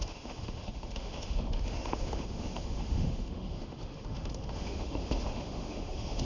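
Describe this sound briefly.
Mountain bike rolling fast down a dirt trail covered in dry leaves: tyres on leaves and dirt, with the bike's parts rattling and knocking over bumps and a steady low rumble.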